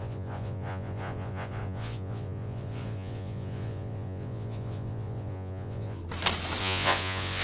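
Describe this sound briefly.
A knife scoring shallow cuts into a cocoa sponge sheet lying on baking paper: faint scrapes and taps over a low steady hum.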